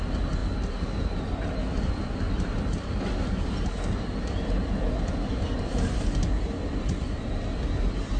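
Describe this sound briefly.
Elevated rapid-transit train (SEPTA Market-Frankford Line El) running along the track, heard from inside the front car: a steady, loud rumble of wheels on the rails, with a few sharp clicks along the way.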